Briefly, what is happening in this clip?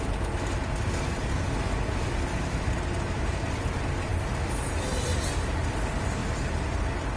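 Steady road noise of a car driving on a highway, heard from inside the cabin: a constant low rumble of engine and tyres.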